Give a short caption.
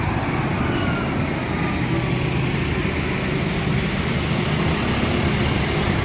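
Farm tractor engines running as tractors drive past one after another.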